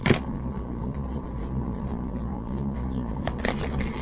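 Pokémon trading cards being handled and flipped through by hand, quiet card-on-card rustling with one sharp click just after the start and a few light ticks near the end.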